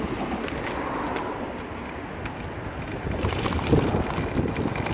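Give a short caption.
Triban 100 bicycle's tyres crunching over a gravel path, with wind buffeting the microphone.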